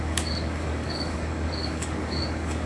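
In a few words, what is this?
cricket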